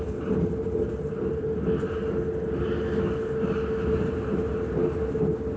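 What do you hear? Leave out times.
Passenger train running at speed, heard from inside the carriage: steady running noise with a constant tone, and short clicks of the wheels over the rails.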